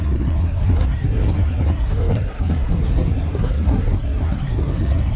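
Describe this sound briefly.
Steady loud rush of wind buffeting the microphone on a radio-controlled Extra 330S aerobatic model in flight, with the model's engine and propeller noise mixed into the rumble.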